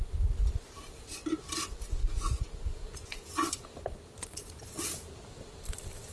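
A small garden trowel scooping potting soil into a terracotta pot: a scattering of soft, short crunches and scrapes as the soil drops in.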